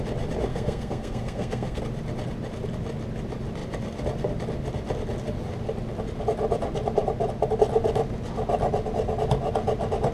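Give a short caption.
A scratch-off card being scratched off inside a cardboard box.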